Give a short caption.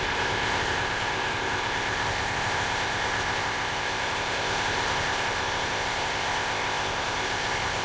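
Mazda Roadster NB6C's 1.6-litre four-cylinder engine idling steadily while air is bled from its cooling system through a coolant funnel on the radiator filler.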